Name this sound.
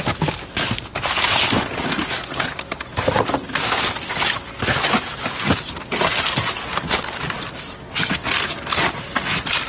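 rummaging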